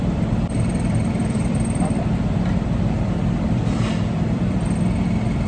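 A steady low mechanical hum and rumble, with one short sharp sound about three and a half seconds in.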